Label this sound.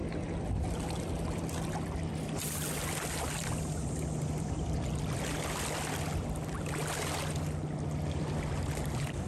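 waves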